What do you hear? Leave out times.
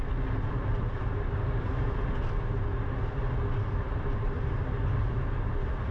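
Steady wind rush and road rumble on the microphone of a bike-mounted GoPro while riding along a city street, with a faint steady hum underneath.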